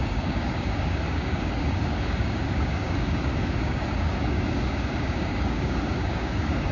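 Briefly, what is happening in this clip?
Steady, even rush of falling water from Ohiopyle Falls, a broad waterfall on the Youghiogheny River.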